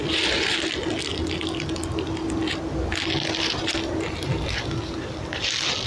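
Footsteps crunching through dry fallen leaves on a forest floor, in a few separate rustling bursts, over a faint steady hum that fades out partway through.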